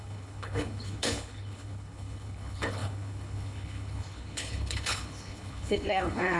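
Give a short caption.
A metal spoon and a wooden spatula tossing minced pork larb in a nonstick wok: soft scrapes with a handful of sharp clinks against the pan, over a steady low hum.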